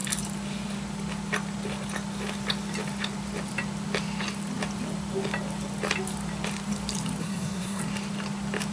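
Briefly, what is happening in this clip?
Close-miked eating by hand: chewing and mouth sounds from a mouthful of fried chicken gizzard, purple cabbage, potato and rice, heard as many irregular small clicks and smacks. A steady low hum lies underneath.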